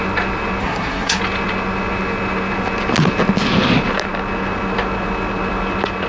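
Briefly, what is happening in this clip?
Sparse computer keyboard and mouse clicks, single taps and short clusters with long gaps between them, over a steady hum.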